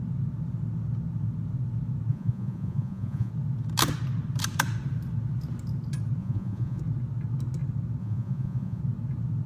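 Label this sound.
rifle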